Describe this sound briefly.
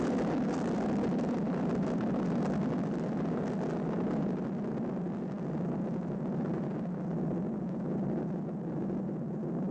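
Soyuz rocket engines at liftoff: a loud, steady roar that sets in suddenly and slowly deepens and eases as the rocket climbs away.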